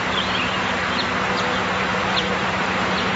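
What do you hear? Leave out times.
Southern Pacific diesel locomotive approaching, its engine drone growing steadily louder.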